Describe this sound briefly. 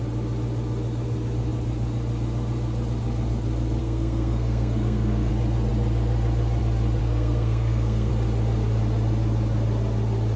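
Dodge Challenger R/T's 5.7-litre HEMI V8 idling steadily.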